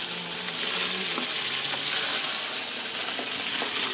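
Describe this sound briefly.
Upright vacuum cleaner running over carpet and sucking up dry, crunchy debris. The bits click and rattle as they go up the nozzle, over the steady noise of the motor, whose pitch wavers up and down as it works.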